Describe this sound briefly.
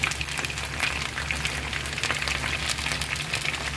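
Chicken wings and drumsticks frying in a pan, a dense, steady sizzle thick with fine crackles of spitting fat, over a low steady hum.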